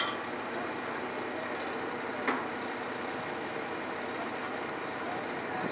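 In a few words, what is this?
concrete pump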